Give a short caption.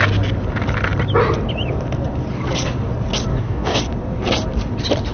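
Skateboard wheels rolling on concrete, with the clack of the board hitting and landing over several attempts.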